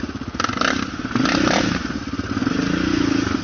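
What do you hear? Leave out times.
Quad (ATV) engine running under changing throttle, its pitch and loudness rising and falling, with frequent rattles and knocks as it drives over rough ground.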